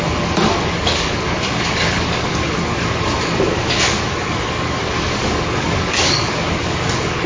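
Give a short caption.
Steady operating-room background hum with a few sharp clicks and knocks as supplies are handled at the back table.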